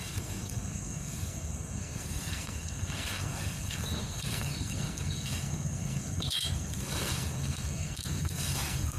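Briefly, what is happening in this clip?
A large kitchen knife shaving and cutting the husk of a small immature coconut (kurumbetti), heard as faint scrapes with scattered sharp clicks of the blade.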